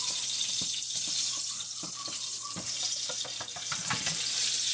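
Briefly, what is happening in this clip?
Steady frying sizzle from pans on the stove, with soft scrapes and taps of a plastic whisk stirring a cooking butter-and-flour roux. A low steady hum runs underneath.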